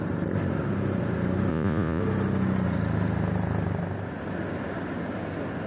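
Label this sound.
engine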